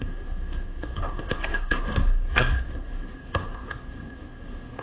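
Irregular plastic clicks and knocks as a black plastic cover on a small single-cylinder four-stroke engine is pressed and fiddled with, trying to make it snap closed without it latching.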